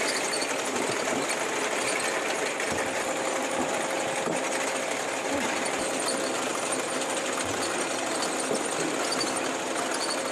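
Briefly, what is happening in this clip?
Packing-line machinery with a conveyor running with a steady, dense rattle and hum.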